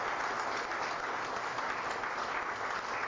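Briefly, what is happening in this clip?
Audience applause.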